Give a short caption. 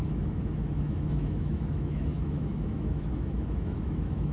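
Airbus A320 cabin noise while taxiing at slow speed: the engines at idle give a steady low hum with a constant tone.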